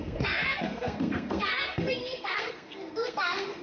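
Several children talking and exclaiming excitedly over one another, with one short sharp tap about halfway through.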